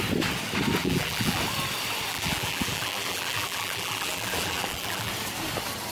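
Garden hose running through a hose-end ready-to-spray insecticide bottle, giving a steady hiss of spray onto leafy plants. A few low bumps near the start.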